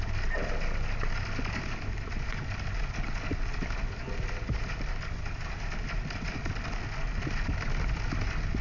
Wet, snowy day. A pair of contact microphones and geophone on aqua jump fence.